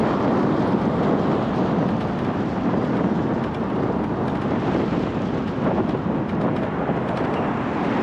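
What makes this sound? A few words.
wind noise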